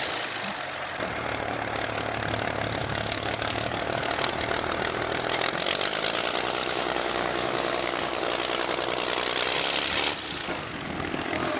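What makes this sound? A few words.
tank engine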